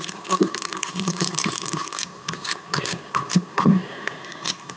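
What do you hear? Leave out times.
Hands kneading and pulling sticky homemade slime, giving irregular small sticky clicks and crackles.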